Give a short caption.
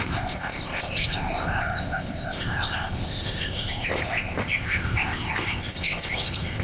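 Birds chirping and calling, many short high chirps, over faint outdoor background noise.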